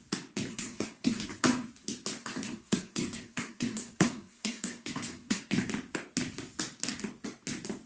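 Afro-Peruvian zapateo: hard-soled shoes stamping and tapping on a wooden floor in a quick, uneven rhythmic pattern of sharp strikes, about three or four a second, with slaps of the hands mixed in.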